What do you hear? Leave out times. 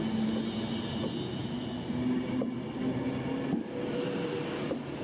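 Virgin Trains Pendolino electric train pulling away from the platform. After two short hisses.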